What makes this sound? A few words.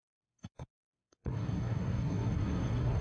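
bus engine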